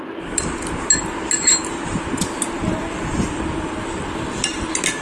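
Metal spoon clinking against a ceramic plate while scooping food, a series of light, sharp clinks spread through the few seconds.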